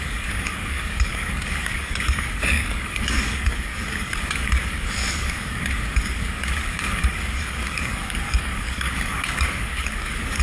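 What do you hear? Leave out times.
Long-track speed skate blades gliding and scraping on ice.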